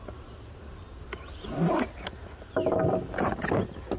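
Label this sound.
cardboard box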